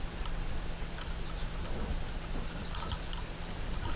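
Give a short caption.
Light metallic clicks and ticks of small parts being seated by hand in a Rochester Quadrajet carburetor's cast body: a handful of scattered clicks.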